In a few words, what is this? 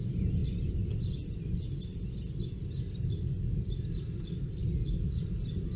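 bird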